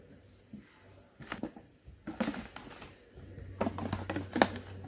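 Button mushrooms handled in a thin plastic punnet: light, scattered taps and rustles of the plastic as they are picked out and moved, busier in the second half.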